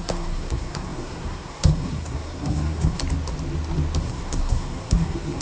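Typing on a computer keyboard while entering login details: irregular key clicks, with one heavier knock about two seconds in.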